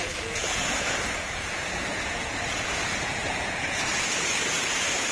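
Small sea waves washing onto a sandy beach, with wind buffeting the microphone; the surf swells louder about three and a half seconds in.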